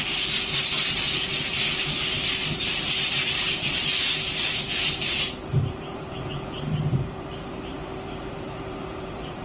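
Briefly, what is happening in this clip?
Spray jets hissing inside a stainless-steel bin washing machine, cutting out and starting again several times, over the machine's steady hum.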